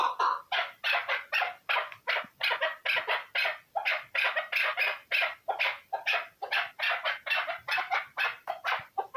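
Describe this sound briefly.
Chukar partridge calling: a long series of short, rapidly repeated notes.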